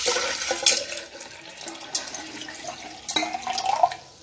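Meltwater pouring out of a stainless steel insulated bottle and splashing into a steel mug. The pour is loudest at the start, a short rising gurgle comes near the end, and it stops about four seconds in.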